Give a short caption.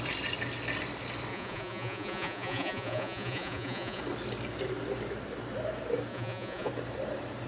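Coffee trickling and splashing as it is made in an electric drip coffee maker and handled with a glass carafe and a thermos jug, with scattered light clicks and clinks.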